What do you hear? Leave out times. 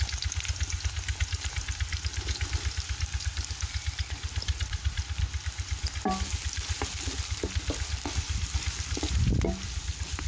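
Julienned carrots sizzling in hot ghee in a large aluminium karahi.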